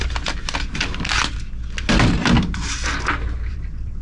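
Plastic toy guns clattering and knocking against each other as they are handled and moved about in a cardboard box. The knocks are irregular, with a louder cluster about two seconds in.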